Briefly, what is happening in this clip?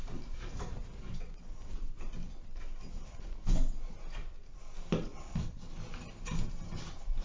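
Shower curtain tension rod being twisted and shifted against the shower walls: scattered clicks, knocks and rubs.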